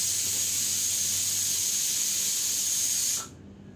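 Pressure cooker whistle blowing: a loud, steady hiss of escaping steam with a high whistling tone, cutting off suddenly about three and a half seconds in.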